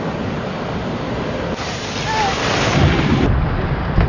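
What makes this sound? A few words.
wind and waves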